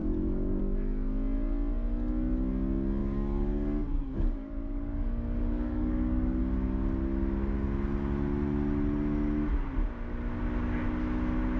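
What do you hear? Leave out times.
Honda S2000's naturally aspirated four-cylinder VTEC engine under full-throttle acceleration, heard from inside the cabin.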